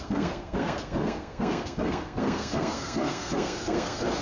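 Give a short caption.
GWR-design 0-6-0 pannier tank locomotive 9681 getting a train under way. Steam hisses throughout.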